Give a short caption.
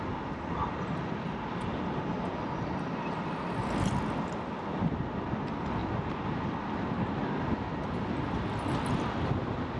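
Steady wind and rolling road noise on a GoPro's microphone while riding a bicycle, with a few brief high chirps now and then.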